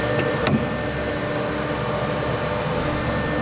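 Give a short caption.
Steady mechanical hum of the vehicle's engine running, heard from inside the cab.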